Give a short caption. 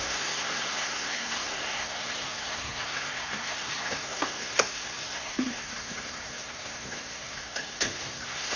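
Something frying in a wok on a portable gas stove, a steady sizzle that slowly fades. A metal spatula stirs and clinks against the pan.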